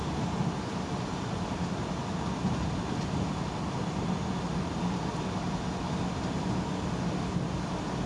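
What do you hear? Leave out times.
Semi truck's diesel engine and tyre noise heard inside the cab while cruising at highway speed: a steady, loud low drone.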